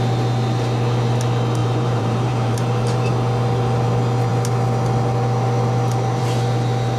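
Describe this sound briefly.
Steady electric motor hum from a kitchen machine, with light clicks and clatter.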